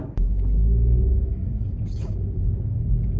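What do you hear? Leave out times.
A brief quiet stretch.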